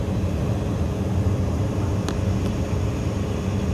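Steady cabin noise of an airliner in flight: a constant low drone of engines and rushing air, with one faint click a little after two seconds in.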